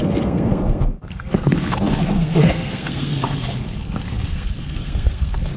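Wind on the microphone and water washing around a plastic fishing kayak, with a brief drop-out about half a second in followed by a few light clicks and knocks of gear being handled.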